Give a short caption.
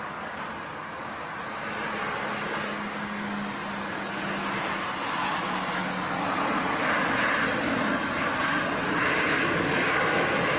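Boeing 737-800 BBJ2's jet engines during landing and rollout.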